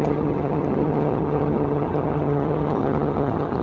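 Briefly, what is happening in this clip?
Steady cabin noise of a jet airliner in flight.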